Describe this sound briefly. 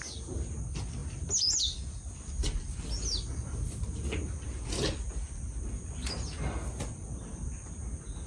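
Farmyard ambience.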